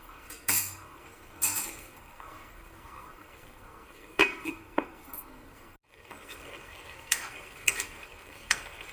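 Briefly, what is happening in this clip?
Jackfruit curry sizzling in a wok as it is stirred, the spoon knocking and scraping against the pan now and then.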